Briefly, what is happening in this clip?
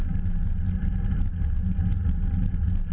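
Steady, loud wind rumble on a GoPro microphone from riding a bicycle along a road at speed.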